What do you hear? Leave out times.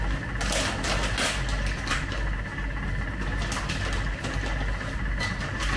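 Crinkling of a tea packet and loose dried fruit tea being shaken into a stainless-steel teapot.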